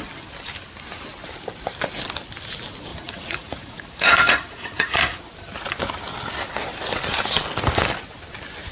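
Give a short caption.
A banana leaf crinkling and rustling as it is handled and peeled away from a Cambodian crepe, with scattered small clicks.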